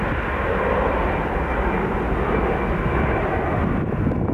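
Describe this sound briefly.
Airbus A320 jet engines at takeoff power during the takeoff roll.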